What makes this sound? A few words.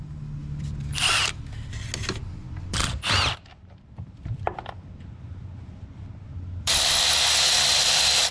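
power ratchet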